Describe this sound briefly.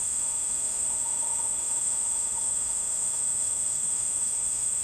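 Insects trilling without a break in a high, continuous drone.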